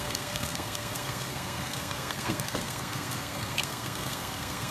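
Two Maltipoo puppies licking each other's faces and mouths: faint, scattered small licking clicks over a faint steady hum.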